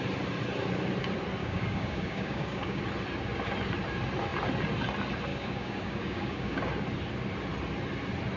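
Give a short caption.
Kobelco SK200 excavator's diesel engine running steadily under working load as the machine swings and moves its boom, an even low drone throughout.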